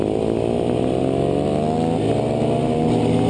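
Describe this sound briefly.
KTM 525 supermoto's single-cylinder four-stroke engine at race pace, heard close from onboard: the revs climb and fall again and again through gear changes and corners.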